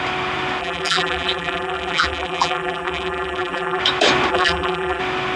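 Several scattered sharp clicks from working a computer's mouse and keys, over a faint steady hum.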